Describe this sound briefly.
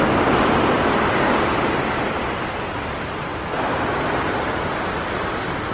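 Jet airliner engine noise during landings and approaches.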